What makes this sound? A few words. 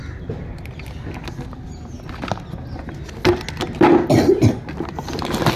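plastic packaging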